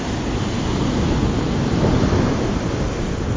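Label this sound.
ocean surf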